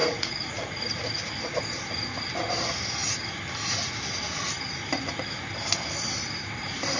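Paper being pressed and smoothed into an aluminium cake tin by hand: faint rustling and crinkling in short bursts, with a few small taps against the tin.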